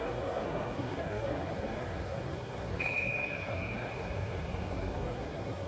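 Referee's whistle: one sharp blast about halfway through, starting suddenly and trailing off over a second or so, signalling the restart of the bout at the start of the second period. Steady arena crowd hubbub runs underneath.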